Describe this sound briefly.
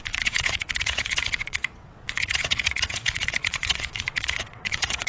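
Steady fast typing on a Drevo Calibur 71 mechanical keyboard with Outemu Blue switches: a dense run of loud, clicky keystrokes, broken by a few brief pauses.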